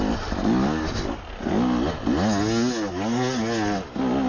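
Dirt bike engine revving hard on the trail, its pitch surging up and falling back with the throttle about twice a second.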